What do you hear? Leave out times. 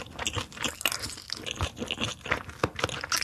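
Close-miked chewing and crunching of steamed yellow stingray, a dense run of quick wet crunches and mouth sounds.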